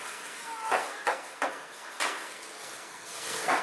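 A run of about seven sharp bangs at uneven intervals over four seconds, like hard knocks on a solid surface.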